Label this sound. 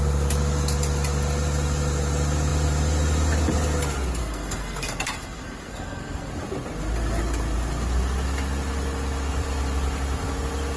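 car engine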